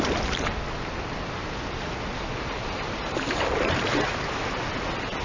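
River water rushing and splashing around a kayak, with a sharp splash near the start.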